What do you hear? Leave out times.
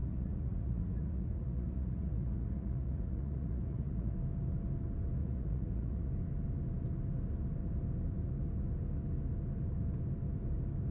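Steady cabin noise inside a Boeing 787-9 airliner: a constant low rumble of the engines with a faint steady hum, unchanging throughout.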